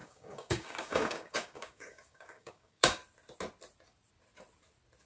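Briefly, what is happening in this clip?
Plastic packaging being handled and unwrapped.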